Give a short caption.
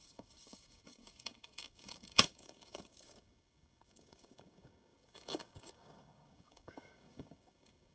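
Plastic shrink-wrap being torn and peeled off a boxed hardcover book.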